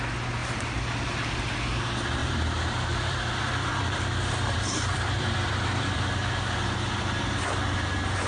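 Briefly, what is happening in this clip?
A steady low hum of a motor or engine running, with a few faint ticks.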